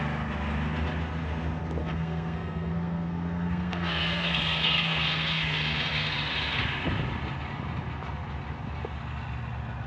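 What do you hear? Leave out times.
Heavy diesel vehicles, trucks and a bus, running slowly past with a steady low engine hum.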